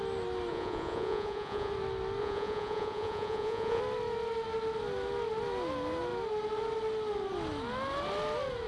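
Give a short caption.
Walkera Rodeo racing quadcopter's motors and propellers whining, heard from its onboard camera. Several close pitches beat against each other.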